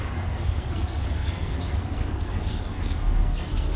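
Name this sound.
outdoor ambience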